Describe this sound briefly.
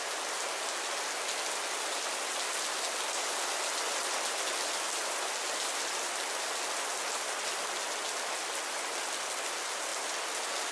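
Heavy rain falling steadily: an even hiss of countless drops with fine patter, unchanging throughout.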